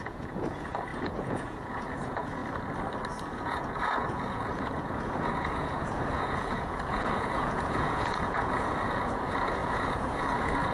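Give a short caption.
City street traffic heard from a bicycle riding in the roadway: a steady rush of passing motor vehicles and road noise, with a few sharp clatters.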